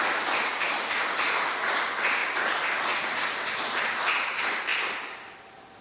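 Audience applause, a dense crowd of clapping hands, dying away about four and a half seconds in.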